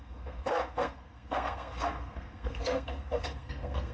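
Irregular sharp clinks and knocks of metal parts and tools as a truck air brake booster is handled and taken apart on a metal tray, about seven in all, the loudest a little under a second in.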